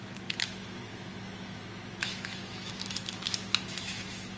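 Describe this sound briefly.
Clear plastic cake bags crinkling under gloved fingers: a few light crackles.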